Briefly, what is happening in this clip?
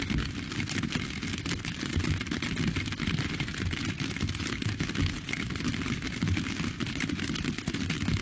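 Steady rain, a dense patter of countless small drop impacts.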